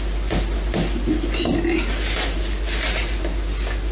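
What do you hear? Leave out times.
A hand utensil stirring a wet flour, egg and water mixture into dough in a mixing bowl: irregular scrapes and light clicks against the bowl, over a steady low hum.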